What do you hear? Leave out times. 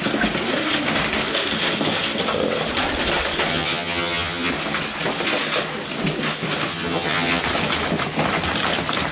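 Serbian Highflyer pigeons in a loft: a steady run of high, repeated chirping calls over faint low cooing, with scattered small clicks and scuffles.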